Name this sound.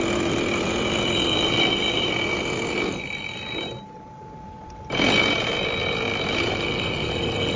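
milling machine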